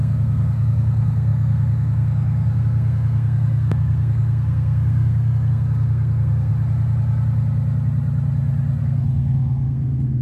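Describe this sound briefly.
Ford Mustang GT's 5.0 Coyote V8 running steadily.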